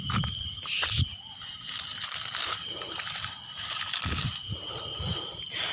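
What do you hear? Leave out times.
Dry maize-stalk mulch rustling and crackling as a hand pushes into it, between dull thumps of footsteps and handling. A steady, high insect chorus runs behind.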